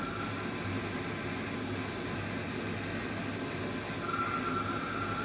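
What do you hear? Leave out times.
Steady low drone of a fishing trawler's engine.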